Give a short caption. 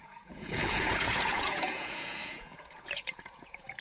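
Scuba regulator exhaust.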